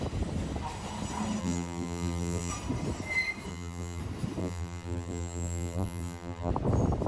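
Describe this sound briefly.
BNSF freight train's well cars rolling past on a curve.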